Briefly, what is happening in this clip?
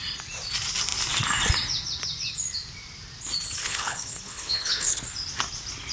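Songbirds singing outdoors.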